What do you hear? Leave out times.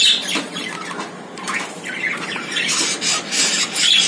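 Cockatiels bathing in a shallow tub of water.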